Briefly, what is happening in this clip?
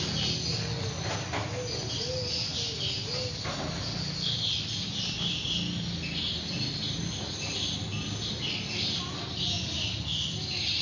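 Small birds chirping continuously in the background over a steady low hum.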